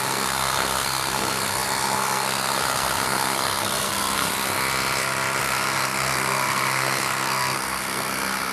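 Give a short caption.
Hilti 12-volt brushless impact driver hammering steadily as it drives a 4-inch lag screw into a log round.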